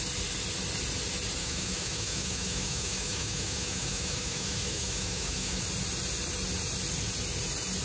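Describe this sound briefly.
Chicken breasts sizzling in a ridged grill pan, a steady hiss of frying.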